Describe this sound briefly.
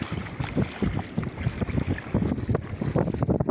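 Strong wind buffeting the microphone in gusts.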